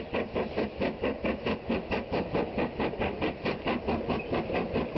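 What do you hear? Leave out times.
Steam locomotive crossing a viaduct.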